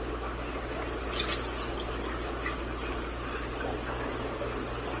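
Steady trickle and splash of running water in fish-room tanks over a constant low hum, with a few brief clicks.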